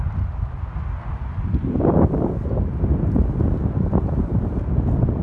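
Wind buffeting the microphone while riding a BMX bike, a rumbling rush that grows louder about one and a half seconds in.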